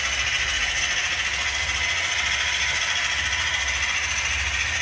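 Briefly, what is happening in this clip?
Long model-railway freight train rolling along the track: a steady rattling hiss of many small metal wheels on the rails.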